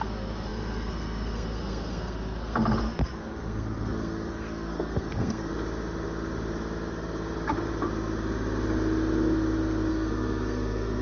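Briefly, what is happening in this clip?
Case 125B excavator's diesel engine running steadily under working load as the bucket digs at tree stumps, its note shifting a little with the load, with a few short knocks along the way.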